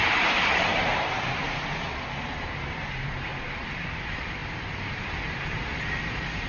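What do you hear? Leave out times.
Traffic on a wet street: tyres hissing on wet pavement over a steady low rumble of engines.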